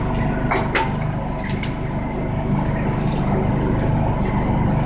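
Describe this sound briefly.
Steady low hum of street noise, with several sharp knocks and clicks from spray cans and tools handled on a spray-paint artist's work table.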